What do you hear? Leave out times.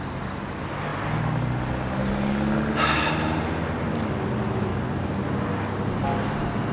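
Road traffic: a steady low rumble.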